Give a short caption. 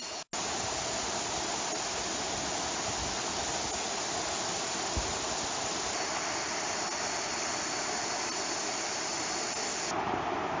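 Waterfall pouring onto rocks and into a pool, a steady rush of water.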